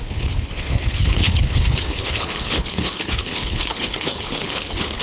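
Water from a garden hose spattering onto tilled soil in a vegetable bed: a steady crackling patter, with a low rumble underneath.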